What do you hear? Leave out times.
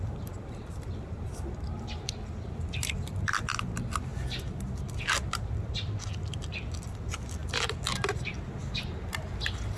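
Plastic grafting tape being pulled off its roll and stretched around a graft.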